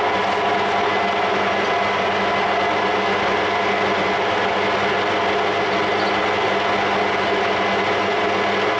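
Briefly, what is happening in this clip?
Metal lathe running with a boring bar cutting inside a bore in a workpiece held in a four-jaw chuck.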